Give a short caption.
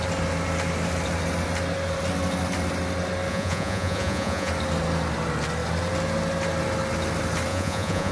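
Carlton SP7015 TRX tracked stump grinder running at working speed, its cutter wheel grinding into a stump: a steady engine drone with a steady higher hum over it.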